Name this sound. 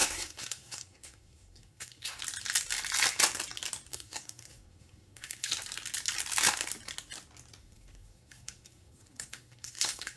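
card pack wrapper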